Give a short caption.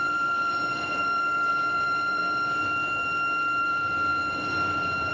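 Medium-frequency induction heating coil of a hot pipe-expansion machine giving a steady high-pitched whine with fainter overtones above it, over a constant wash of machinery noise as the steel pipe is heated and fed through.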